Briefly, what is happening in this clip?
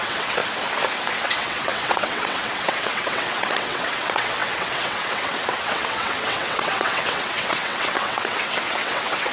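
Steady rain falling on leaves and into a puddle, an even hiss.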